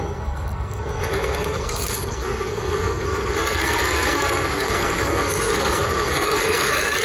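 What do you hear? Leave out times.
Electric motors and gearboxes of RC scale rock crawlers whining as the trucks crawl over a boulder on a dirt trail, with the pitch shifting as the load changes.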